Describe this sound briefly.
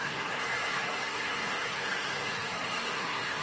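Corded Wagner heat gun running steadily, its fan blowing a constant rush of hot air over a faint motor hum, as it warms a vinyl floor plank for bending.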